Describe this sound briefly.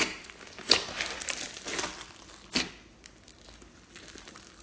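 Glossy slime squeezed, folded and stretched by hand, giving quick sticky clicks, pops and crackles. They come in three spells.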